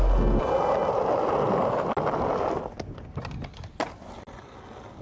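Skateboard wheels rolling over a concrete skatepark surface, a steady rumble that fades out about three seconds in. A few sharp clacks of the board follow, the loudest about four seconds in.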